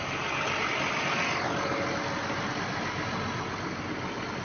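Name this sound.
truck engine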